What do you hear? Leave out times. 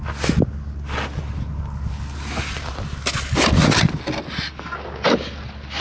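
Metal shovel scraping and scooping sand and cement mix.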